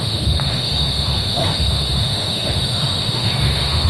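Garden ambience: a steady high insect drone over a low fluttering rumble, with a single click about half a second in and a few faint short chirps.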